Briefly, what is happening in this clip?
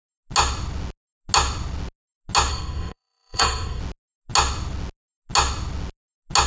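Timer's ticking sound.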